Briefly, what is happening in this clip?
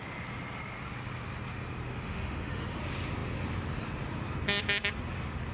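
Semi truck's diesel engine running as the rig pulls away.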